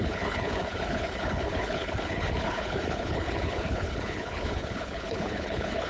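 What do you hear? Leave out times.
Clark forklift engines running at low speed.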